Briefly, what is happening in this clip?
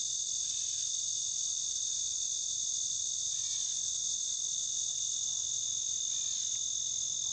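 Insects trilling steadily at a high pitch.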